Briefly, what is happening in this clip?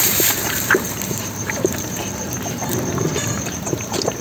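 A mother dog licking and chewing over her newborn puppies, with many quick wet clicks and smacks.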